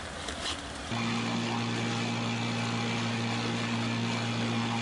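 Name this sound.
outboard motor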